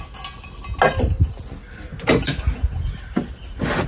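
Several light knocks and clatters of a steel cup and a plywood sink cabinet being handled, including its hinged door being opened. The loudest pair of knocks comes a little after two seconds.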